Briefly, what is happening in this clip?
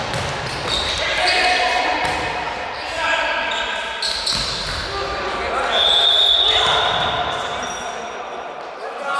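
Indoor futsal game in a reverberant sports hall: players calling and shouting to each other while the ball is kicked and bounces on the hard floor in scattered sharp knocks.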